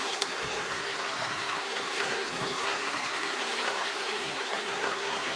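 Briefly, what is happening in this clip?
Shallow stream trickling over rocks: a steady hiss of running water, with a faint steady hum and a few light ticks.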